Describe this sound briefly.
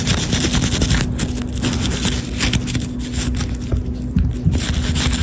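Old toothbrush scrubbing a small radio knob coated in Gojo cleaner, in quick, irregular scratchy strokes.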